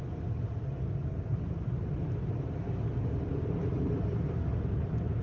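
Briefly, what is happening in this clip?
Automatic car wash heard from inside the truck cab: a steady rushing of water spray and wash machinery.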